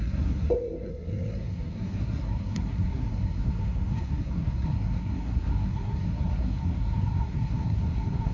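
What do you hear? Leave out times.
Airbus A320 cabin noise heard from a passenger seat: a steady, loud low rumble of the engines and airflow.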